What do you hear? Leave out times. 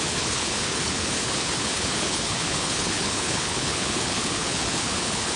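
Broad curtain waterfall pouring into a river pool: a steady, even rush of falling water that holds at the same level throughout.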